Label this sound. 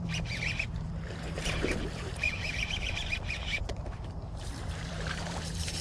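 fishing reel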